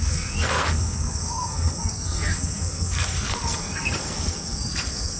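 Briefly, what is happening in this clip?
Rural outdoor ambience: a steady high-pitched insect trilling with short bird chirps scattered through it, and a few brief ticks or rustles.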